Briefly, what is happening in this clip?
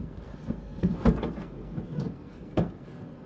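A suitcase being handled and moved by its handle: a few knocks and thumps.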